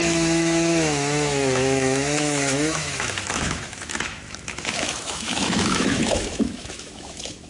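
A chainsaw runs at the base of a tall tree and stops about two and a half seconds in; the tree then cracks and crashes to the ground, with branches snapping. The crash is loudest around five and a half seconds in.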